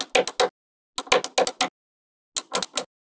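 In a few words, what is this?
magnetic balls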